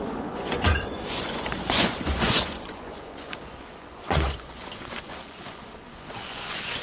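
Camping gear being unpacked from a backpack and handled on a wooden deck: a few dull thumps, the loudest just under four and a half seconds in, among soft handling noises.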